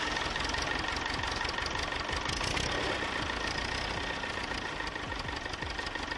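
OM 513R tractor's four-cylinder inline diesel engine running steadily, with a cast-iron block and head.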